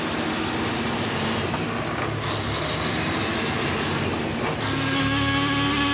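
Heavy semi-truck engine running, heard as a steady rumble. About five seconds in, a steadier, higher engine note with a held pitch comes in over it.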